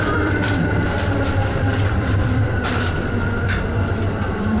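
Electric commuter train heard from inside the carriage while running: a steady low rumble with a faint whine sinking slightly in pitch, and a few sharp clacks from the wheels on the track.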